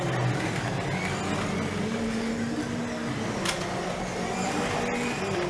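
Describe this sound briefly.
Several 1/24-scale slot cars lapping the track, their small electric motors whining and gliding up and down in pitch as they speed up and slow down.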